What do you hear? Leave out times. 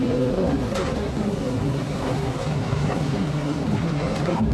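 Volvo crawler excavator's diesel engine running steadily under working load while it handles demolition debris with a sorting grab.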